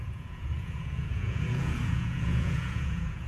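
A motor vehicle passing on the street, its engine and road noise building to a peak about one and a half to two and a half seconds in and then easing off.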